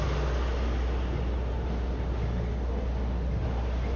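Steady low rumble of city street traffic, an even background noise with no single event standing out.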